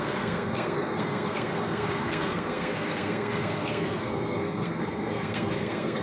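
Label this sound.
knife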